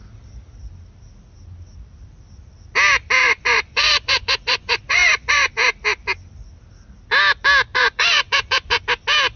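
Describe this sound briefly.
Reyoka duck call blown to imitate a Eurasian teal.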